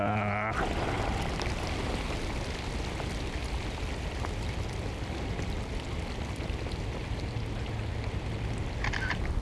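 Steady light rain falling on the water of a lake. Near the start comes a short, louder hummed voice sound.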